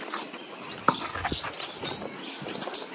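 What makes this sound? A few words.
bird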